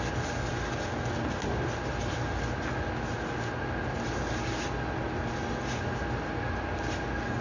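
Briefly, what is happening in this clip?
Gloved hands mixing and kneading minced chicken with breadcrumbs in a stainless steel tray, with irregular scratchy strokes, over a steady mechanical hum carrying a faint high tone.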